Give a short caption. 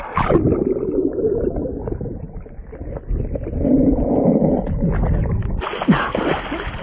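River water churning and gurgling around a submerged camera, heard muffled from underwater.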